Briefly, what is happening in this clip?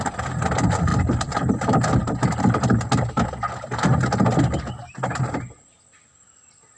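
Splashing water and wooden knocks as a paddle is worked in the water alongside a small wooden boat, in two long stretches with a quiet gap between them.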